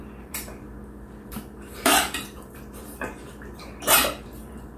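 Eating sounds: a metal spoon clicking and scraping in a pot of army-base stew and a rice bowl. Two louder, short noisy sounds come about two and four seconds in.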